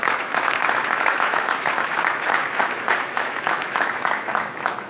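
Light applause, many hands clapping at once, thinning out near the end.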